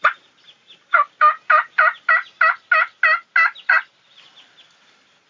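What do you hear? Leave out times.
Hen turkey yelps made on a hunter's turkey call.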